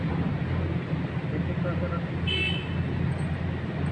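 Steady low hum of background noise, with one short high-pitched toot about two and a half seconds in that stands out as the loudest sound.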